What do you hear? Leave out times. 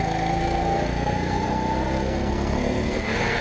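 Go-kart engine running hard, its pitch dipping and climbing over and over as the kart slows for and powers out of corners, with short bursts of tyre squeal in the turns.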